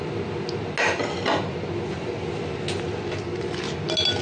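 Metal spoon knocking and clinking against a glass bowl of yogurt while fried bhallay are stirred under: two sharp knocks about a second in, then a few ringing clinks near the end.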